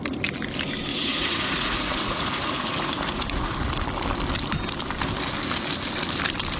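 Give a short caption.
Eggs sizzling as they fry in a cast iron skillet on a propane camp stove.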